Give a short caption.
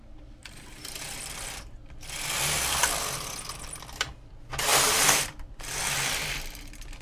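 Silver Reed LK150 knitting machine carriage being pushed back and forth across the needle bed, knitting row after row.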